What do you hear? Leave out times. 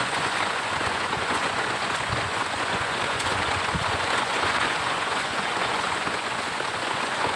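Monsoon rain falling steadily on leaves and grass, an even hiss.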